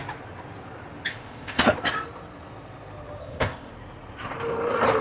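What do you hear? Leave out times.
Cab noise of a fully loaded truck running over a rough, potholed road.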